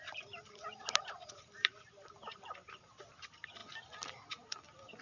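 Aseel chickens clucking in short calls, with a few sharp clicks, the loudest about a second and a half and one and a half seconds in.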